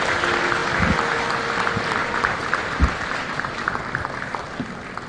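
Audience applause, faint and thinning out, with scattered individual claps that die away over the few seconds.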